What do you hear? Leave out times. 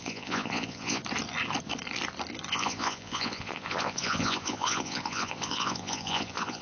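Close-miked chewing of thick olive flounder nigiri sushi: a dense, continuous run of small mouth clicks and smacks.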